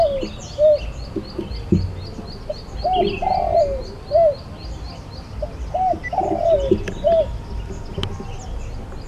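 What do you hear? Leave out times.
Doves cooing.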